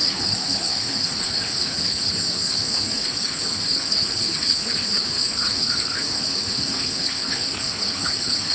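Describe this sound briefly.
Chorus of insects, likely crickets, making a steady, dense, high-pitched trilling at two pitches that pulses rapidly.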